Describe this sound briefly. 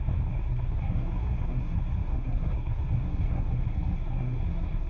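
Motorcycle engine running steadily at road speed, heard from the bike itself, with wind and road noise over it. Its pitch and strength shift slightly now and then with the throttle.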